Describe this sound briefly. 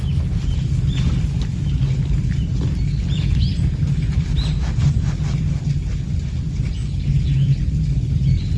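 Birds chirping, many short separate calls over a low steady rumble.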